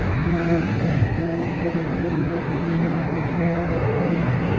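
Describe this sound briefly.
A steady low engine drone with a constant hum, over a rushing haze of wind and open-air noise.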